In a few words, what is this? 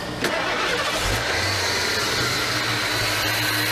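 car engine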